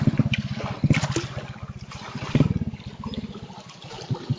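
Shallow river water splashing and lapping as a baby monkey paddles through it, over a low rumble. There are two louder splashes, about a second in and about two and a half seconds in.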